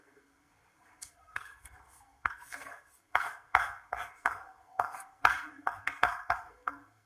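Metal spoon scraping across a wooden cobek (sambal mortar bowl), gathering up the last of the sambal: a quick run of short scrapes, about two to three a second, a few faint ones at first, then louder from about two seconds in until they stop near the end.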